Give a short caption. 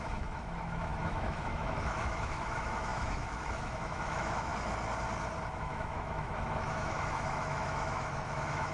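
Heavy truck engine running steadily, a sound laid over toy trucks that have no motor of their own.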